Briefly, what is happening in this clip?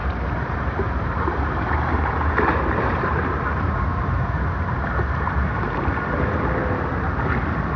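Small sea waves lapping and splashing against shoreline rocks in irregular surges, with wind rumbling on the microphone.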